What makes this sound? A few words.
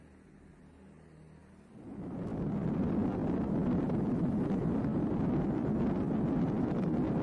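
wind noise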